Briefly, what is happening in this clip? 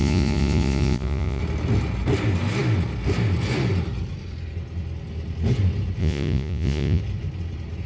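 Honda AquaTrax Turbo jet ski's turbocharged four-stroke engine running out of the water.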